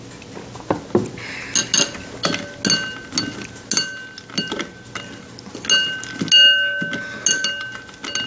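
Spoon clinking repeatedly against a bowl while scooping cereal: a dozen or so irregular strikes, several leaving a short ringing tone.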